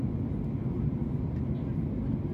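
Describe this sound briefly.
Cabin noise of a Ryanair Boeing 737 airliner in flight, heard from inside at a window seat: engine and airflow noise making a steady, low, even drone.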